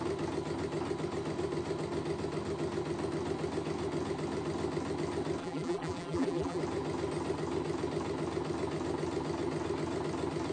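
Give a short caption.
CNY computerized embroidery machine stitching out a design: the needle runs at a steady, fast, even rate while the embroidery unit shifts the hoop.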